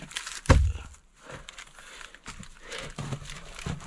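Someone moving through a narrow earth tunnel: clothing and hands scraping and rustling against dirt and rock, with scattered knocks and one dull thump under a second in.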